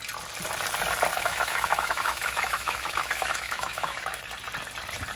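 Tempura-battered shrimp deep-frying in a pot of hot oil, the oil sizzling with a steady, dense crackle.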